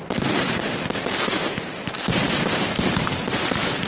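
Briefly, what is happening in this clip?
Aerial firework shells bursting overhead.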